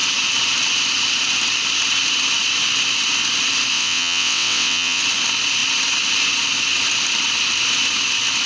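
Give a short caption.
Food processor motor running steadily with its blade churning a raw chicken, carrot and onion mixture.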